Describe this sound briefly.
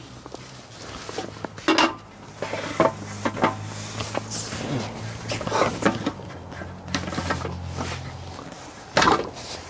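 Metal frame parts of a stacking camping cot being handled and fitted together: a few sharp knocks and clicks as adapter pieces and bars seat into the frame, with rustling of the cot fabric in between.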